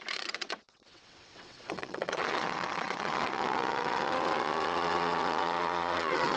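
Weed Eater FeatherLite leaf blower's two-stroke engine pull-started on choke: the recoil starter rattles for about a second and a half, then the engine catches about two seconds in and runs steadily, dipping slightly in pitch near the end. It starts and runs on its newly replaced fuel lines.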